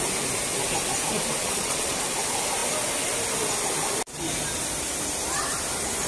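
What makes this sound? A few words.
noise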